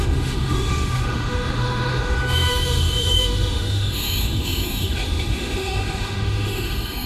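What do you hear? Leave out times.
Many car horns honking at once in overlapping long blasts at several pitches over the rumble of street traffic: celebratory horn honking from a car parade.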